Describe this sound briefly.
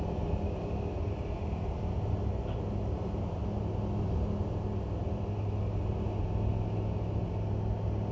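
Rotax 912 Xtra flat-four aircraft engine and propeller of a light bush plane running steadily in cruise flight, a constant low drone.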